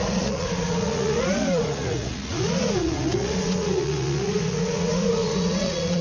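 FPV quadcopter's electric motors whining, a steady pitch that swoops down and back up a couple of times about one and a half to three seconds in as the throttle changes.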